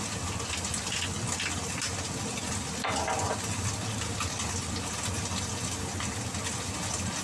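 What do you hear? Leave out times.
Sliced meat frying in a non-stick pan with a steady sizzle. Now and then short clinks and knocks of kitchenware and utensils.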